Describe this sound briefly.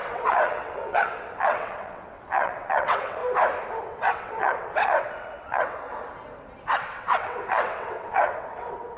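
American Pit Bull Terriers barking repeatedly in short, sharp barks, with a couple of brief pauses.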